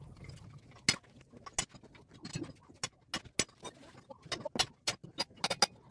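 Sharp, irregular metal clicks and taps from work on an opened manual transmission gearbox, with a hammer tapping at its gear. The clicks are scattered at first and come faster in the last second or two.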